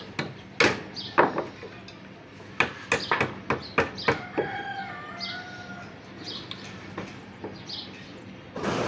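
Irregular knocks and taps on timber stair shuttering planks as they are hammered and fitted into place. A rooster crows faintly in the background about halfway through, with small bird chirps.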